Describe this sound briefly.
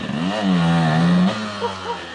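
Enduro motorcycle engine revved hard in repeated surges.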